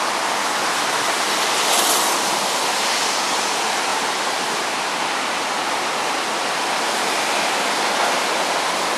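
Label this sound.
water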